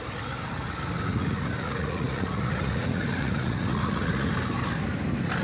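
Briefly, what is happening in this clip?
Continuous engine drone from a helicopter and boats working a tuna purse-seine set at sea.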